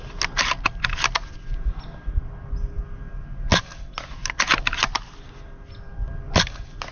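Bolt-action airsoft sniper rifle firing: two sharp single shots a few seconds apart, with quick runs of clicks in between as the bolt is racked.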